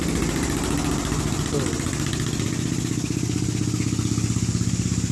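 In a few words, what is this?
diesel engine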